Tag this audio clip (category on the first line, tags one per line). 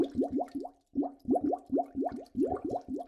Sound effects > Objects / House appliances
toilet
gurgle
water
bubbles